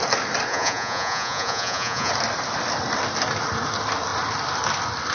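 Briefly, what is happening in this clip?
HO scale model train running around a tight curve.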